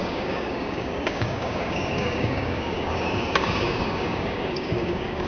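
Badminton rackets striking a shuttlecock during a rally: a few sharp, short hits a second or two apart over a steady murmur in the hall.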